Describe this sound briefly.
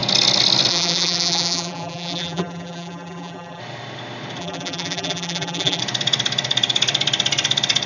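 End mill in a vertical milling machine cutting a bronze crank arm, a harsh hissing chatter heard in three long stretches, with the spindle motor humming steadily in the pauses between cuts.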